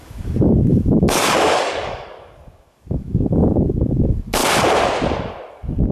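Two shots from an AR-15 rifle, about three seconds apart, each with a sharp crack followed by about a second of fading echo.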